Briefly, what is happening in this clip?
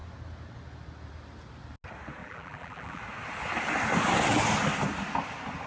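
Ambulance siren: a loud wail falling slowly in pitch.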